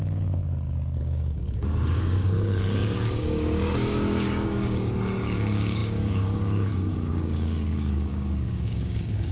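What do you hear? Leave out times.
Engine of a mud-bog truck running.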